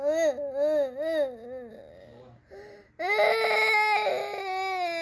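A 21-month-old toddler crying: wavering sobs for about two seconds, a short pause for breath, then a loud, long wail starting a little after three seconds in.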